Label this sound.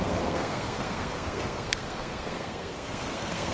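waves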